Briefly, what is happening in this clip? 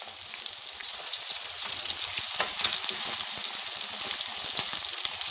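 Small onions (shallots) frying in hot oil in a kadai: a steady sizzle with fine crackling. Dried red chillies drop into the oil and a spatula stirs the mix, adding a few scrapes and ticks.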